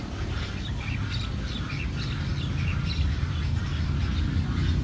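Several birds chirping and calling in short scattered notes, over a steady low rumble.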